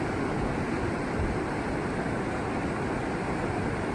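Steady rush of a fast mountain river running over boulders and small rapids.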